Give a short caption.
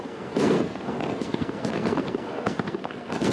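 Funke Funkenweide Rot Blinker 25-shot firework cake (battery) firing.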